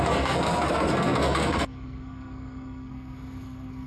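Golf balls clattering out of a Range Servant driving-range ball dispenser into a plastic basket over the machine's running noise, cutting off abruptly about two seconds in. A low steady hum follows, then at the very end one sharp crack of a golf club striking a ball.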